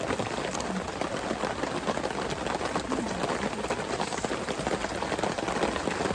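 Steady rain pattering on a tarp overhead: a dense, even patter of drops.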